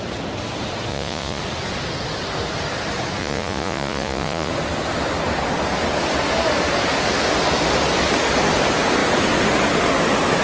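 Johnston Creek rushing through the canyon below: a steady roar of fast water that grows louder midway and falls away just before the end.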